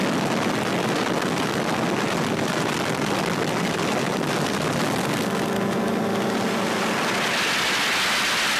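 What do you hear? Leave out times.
Drifter ultralight aircraft in flight: the engine running steadily under loud wind rush on the microphone.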